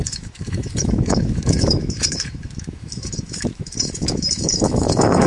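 Nunchucks being swung and spun, with irregular clacking and rattling as the sticks and chain knock together. A louder rushing noise builds near the end.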